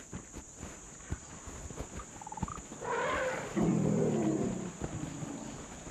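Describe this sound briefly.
Wildlife ambience on dry savanna.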